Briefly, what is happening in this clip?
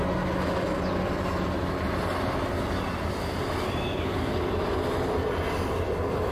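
Motorboat engine running, a steady low drone with a few pitched tones, slowly fading as the boat moves away.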